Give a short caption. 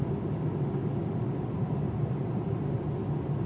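Airliner cabin noise inside a Boeing 787-9: the steady, low-pitched noise of the engines and airflow, without change.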